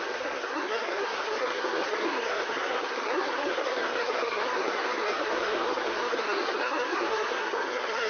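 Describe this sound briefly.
Wide river flowing: a steady, even rush of moving water.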